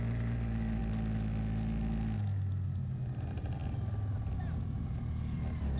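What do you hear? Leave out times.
Small engine of a ride-on motor vehicle running at a steady pitch as it is driven along.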